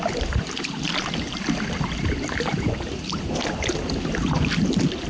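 Kayak paddling on calm water: a double paddle's blades dipping in, with scattered small splashes and drips.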